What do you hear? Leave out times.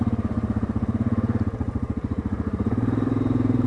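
ATV engine running at a steady pace under the rider, the quad moving along a trail.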